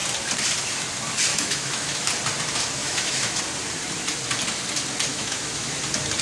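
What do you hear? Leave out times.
Fast typing on a desktop computer keyboard: a dense, irregular stream of keystroke clicks at a test pace of about 70 words a minute, over a low steady hum.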